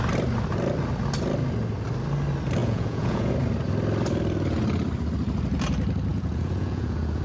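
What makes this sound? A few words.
motorcycle engine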